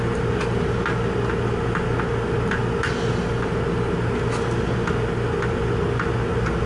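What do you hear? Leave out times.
Scattered light clicks of pliers and a soldering iron tip against a circuit board as a gauge stepper motor is desoldered and lifted out, over a steady background hum.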